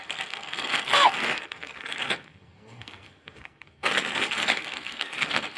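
Plastic snack packet crinkling as it is shaken, in two spells with a pause of about a second and a half between them. A short high voice glides up and down about half a second in.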